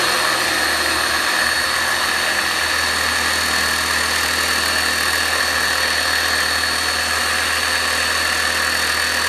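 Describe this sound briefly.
Chicago Electric reciprocating saw running steadily with a fine metal zester in place of its blade, stroking it back and forth against an orange's peel.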